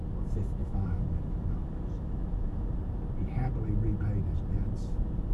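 Vehicle cruising at highway speed: a steady low rumble of engine, tyres and wind noise.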